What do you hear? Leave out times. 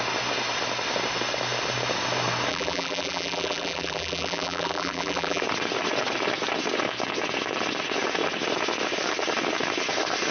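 Sodium hydroxide solution fizzing and hissing as it reacts with an aluminium seat post inside a steel seat tube, giving off hydrogen.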